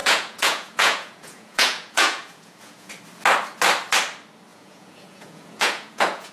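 Bubble wrap popping under children's stomping feet: about a dozen sharp, loud pops in irregular clusters, with a gap of about a second and a half before three final pops near the end.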